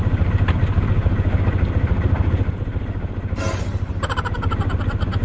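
The outrigger fishing boat's engine runs steadily with a fast, even low chugging. About three and a half seconds in comes a brief hiss, followed by a short, fast rattle of clicks.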